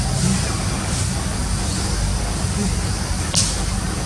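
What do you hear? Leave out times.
Outdoor ambience.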